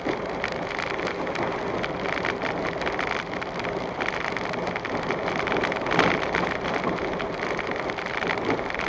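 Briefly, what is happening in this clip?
Car driving slowly over a rough, rutted dirt road, heard from inside the cabin: a steady low engine under tyre noise on dirt and gravel, with frequent small rattles and knocks from the bumps.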